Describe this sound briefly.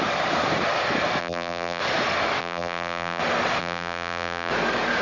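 GE GEnx-1B turbofans of a Boeing 787-9 running at high power as the airliner rolls down the runway, a broad steady rush of jet noise.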